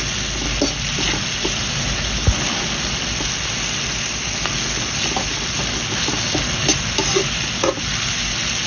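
Garlic, onion and tomato sizzling in hot oil in a metal wok as they are stirred, with a metal spatula scraping and clinking against the pan a few times.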